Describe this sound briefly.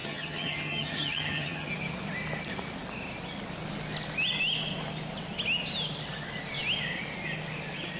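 Forest stream rushing over rocks, a steady wash of water, with small birds chirping over it.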